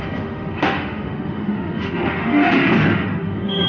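Metal knocks and a rattling clatter from loading-dock equipment being handled at the trailer's edge, over a steady low rumble. There is a sharp knock about a second in and a louder clatter near three seconds, then a brief high beep starts near the end.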